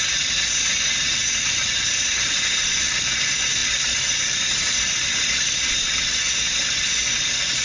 between the Lincoln Park Zoo and the Lincoln Park Conservatory